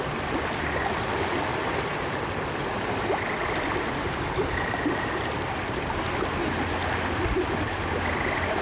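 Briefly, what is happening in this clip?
Small waves lapping on a sandy freshwater lakeshore, a steady wash of water noise.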